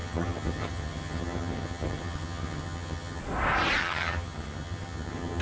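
Car engine running low and steady, heard from inside the cabin, with a brief rush of noise that swells and fades about three and a half seconds in.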